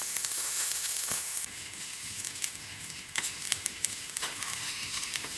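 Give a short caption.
Battered water hyacinth flowers frying in hot oil in a shallow metal pan.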